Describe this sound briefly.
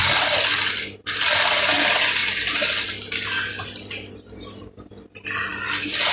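Industrial single-needle sewing machine running in stretches of stitching.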